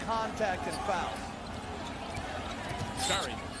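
Broadcast audio of an NBA game at low level: a basketball being dribbled on the hardwood court under arena crowd noise, with faint commentator speech near the start.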